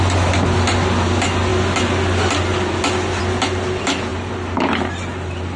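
Light, sharp taps, about two a second, of a sharp screwdriver being knocked against the base coupling of a stuck stainless-steel mixer-grinder jar to turn it loose. About five seconds in there is a longer, louder scraping knock as the jar starts to come free.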